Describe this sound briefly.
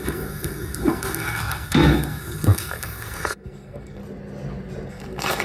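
Scattered clicks and knocks of objects being handled.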